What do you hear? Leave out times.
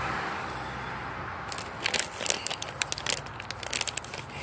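A road vehicle passing on the street.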